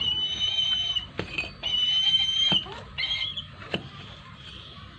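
Brahminy kite calling: three drawn-out, high whistled screams of about a second each, the last one shorter and wavering.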